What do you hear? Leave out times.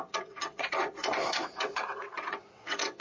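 Combination wrench working the downstream oxygen sensor out of the exhaust: runs of rapid ratchet-like clicking and metal-on-metal ticks as the wrench is swung back and forth, with brief pauses.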